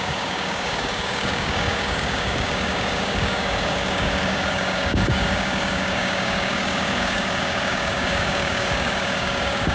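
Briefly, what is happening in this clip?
John Deere 6130R tractor's four-cylinder diesel engine idling steadily, with irregular low thumps over it.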